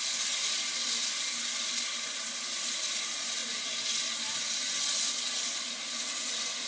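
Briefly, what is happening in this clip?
Abilene and Smoky Valley No. 3415, an ex-Santa Fe 4-6-2 steam locomotive, hissing steam steadily as it moves slowly past.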